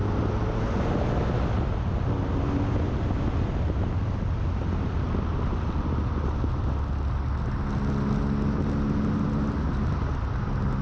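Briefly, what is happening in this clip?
Toyota MR2 Spyder's twin-turbo 1MZ-FE V6 driving at speed.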